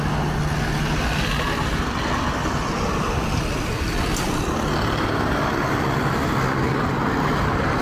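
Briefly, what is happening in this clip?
Diesel engines of road-paving machinery, a dump truck and an asphalt paver, running with a steady drone.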